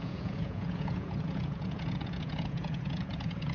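A hot rod's engine running steadily at low speed as the car rolls in, a deep rumble.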